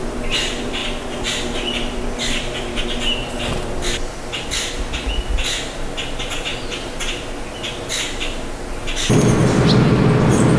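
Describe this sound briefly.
Wild songbirds chirping and calling, many short high chirps in quick succession, over a low steady hum for the first part.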